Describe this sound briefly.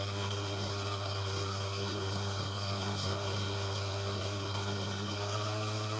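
Diesel engine of a John Deere logging machine running steadily at working speed.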